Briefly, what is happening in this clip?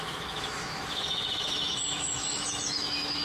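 Birds singing.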